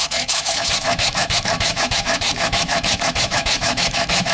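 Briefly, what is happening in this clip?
A small steel knife part rubbed back and forth by hand on sandpaper over a wood block, in rapid rhythmic strokes.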